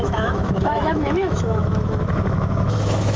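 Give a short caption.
People's voices over a steady low drone that continues throughout.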